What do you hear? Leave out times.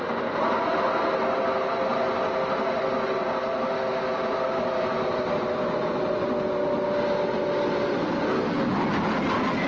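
Chime whistle of a doubleheader of two Lima-built 2-8-4 Berkshire steam locomotives blowing three long blasts as the train approaches at speed, over the steady rumble of the working train.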